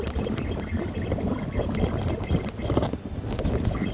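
Water lapping against a kayak hull with wind buffeting the microphone, and irregular light clicks and knocks from a baitcasting reel being cranked to bring up a hooked fish from deep water.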